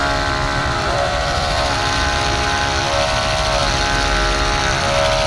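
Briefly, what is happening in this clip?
A sustained droning chord of several steady pitches over a low rumble.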